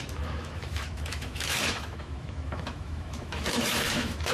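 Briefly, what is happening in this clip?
Foil wrapping paper crinkling and tearing in repeated short bursts as a baby pulls it off a large gift box.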